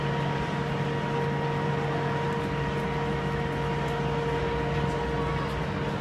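Inverted roller coaster train climbing the lift hill slowly, with a steady mechanical droning hum from the lift. A brief loud knock comes near the end.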